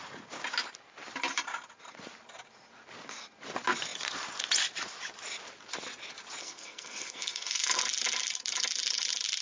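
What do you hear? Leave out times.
Light clicks, knocks and scrapes as glued, mitred walnut frame strips are pushed together.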